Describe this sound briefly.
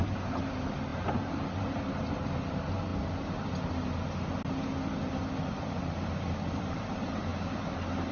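Large crawler bulldozer's diesel engine running steadily under load as it pushes dirt with its blade.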